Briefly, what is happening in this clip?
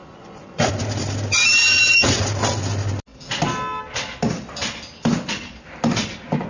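Electric rebar bending machine.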